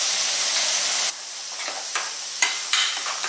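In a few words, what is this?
stirring spoon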